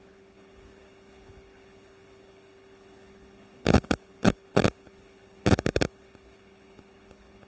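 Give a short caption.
Steady electrical hum at two low pitches from the microwave test bench equipment.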